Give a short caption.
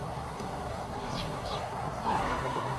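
Birds chirping: many short, high chirps scattered irregularly.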